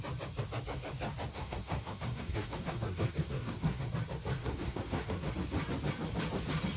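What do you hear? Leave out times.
A locomotive engine running steadily at rest, with a regular fast throb.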